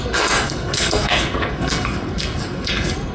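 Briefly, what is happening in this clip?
Close-up mouth sounds of someone chewing sausage: a string of short wet clicks and lip smacks.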